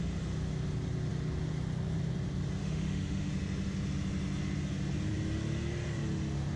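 Can-Am Maverick X3 Turbo side-by-side's turbocharged three-cylinder engine running at a steady pull while wading through deep water. Water rushes and splashes against the machine the whole time.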